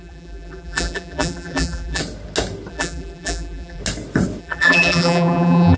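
Samsung oven's control dial clicking through its detents as the bake time is turned up, about ten clicks over four seconds. About five seconds in the oven starts and runs with a steady low hum.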